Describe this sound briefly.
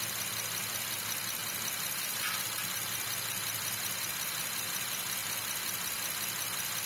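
Honda Elysion engine idling steadily, warm and freshly topped up with new oil, heard close up in the open engine bay.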